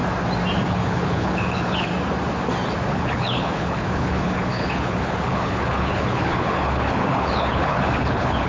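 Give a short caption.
Outdoor background sound: scattered short bird chirps over a steady hiss.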